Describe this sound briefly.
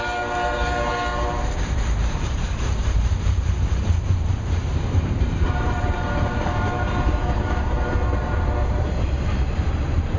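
BNSF freight train with GE ES44DC and C44-9W diesel locomotives rumbling past, pulling double-stack intermodal cars with wheel clatter.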